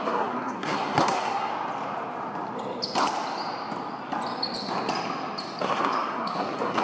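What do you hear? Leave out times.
One-wall racquetball rally: sharp cracks of racquets striking the ball and the ball smacking the wall and floor, many times at irregular intervals, echoing in a large hall, with voices in the background.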